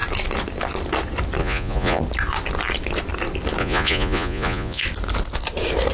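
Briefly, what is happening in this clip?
Close-miked chewing of crispy pan-fried pollack-roe dumplings, with many small crunches of the fried skin all through the chewing.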